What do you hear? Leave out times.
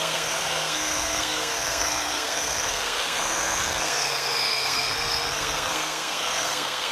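Bauer 1864E-B 4½-inch corded angle grinder switched on and running steadily at full speed.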